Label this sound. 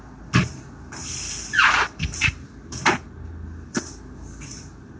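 high heels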